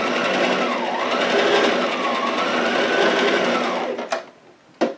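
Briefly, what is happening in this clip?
Domestic sewing machine stitching a short zigzag seam with backstitching to reinforce a pocket edge, its motor speeding up and slowing down several times.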